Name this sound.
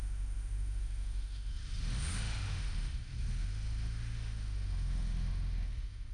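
car engine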